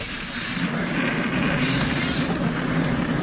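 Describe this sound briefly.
Mountain bike riding fast down a dirt trail.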